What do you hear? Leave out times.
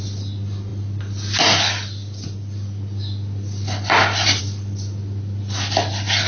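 Kitchen knife cutting a tomato and knocking on a wooden chopping board.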